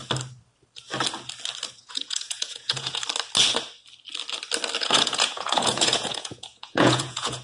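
Clear plastic sleeve around a drawing tablet crinkling as it is handled, in irregular bursts with short pauses.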